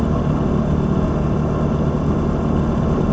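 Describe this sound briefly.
Motorcycle engine running at steady, unchanging revs: a constant drone that holds the same pitch throughout.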